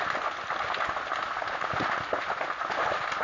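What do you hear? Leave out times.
Brush fire burning through trees, vines and undergrowth, crackling and popping densely and without a break.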